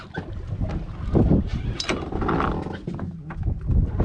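Wind buffeting the microphone on a small boat, over water sloshing against the hull, with uneven gusts and a few small knocks.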